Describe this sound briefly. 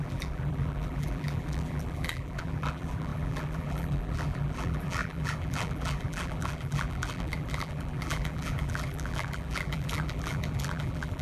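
Plastic fountain-kit fittings being twisted and pushed together onto a submersible pond pump's outlet.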